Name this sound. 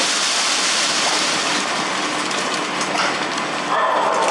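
ambient noise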